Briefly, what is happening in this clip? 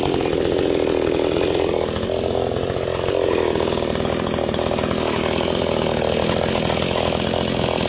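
Neo-tec NCS5800 58cc two-stroke chainsaw revved up and down in several short bursts.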